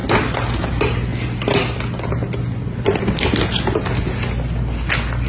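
Irregular crinkles and clicks of a plastic clamshell salad container being handled, with the rustle of loose salad greens picked out and dropped into a cardboard pizza box.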